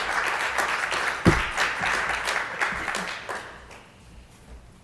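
Audience applauding, dying away about three and a half seconds in, with a single thump about one and a half seconds in.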